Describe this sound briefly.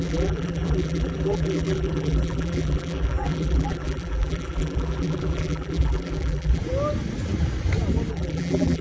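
An engine running steadily at low speed, a constant low hum, with faint distant voices over it.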